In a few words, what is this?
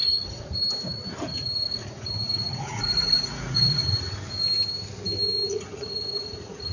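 insect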